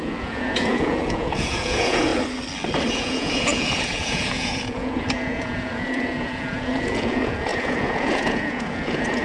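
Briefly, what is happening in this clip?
Electric mountain bike ridden along a dirt trail: wind rumble on the camera microphone, rattles and knocks from the bike over bumps, and a steady whine through much of the ride.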